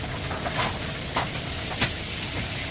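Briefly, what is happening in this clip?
Flour-dredged whole sea bass shallow-frying in hot oil in a pan: a steady sizzle with sharp spits and pops now and then.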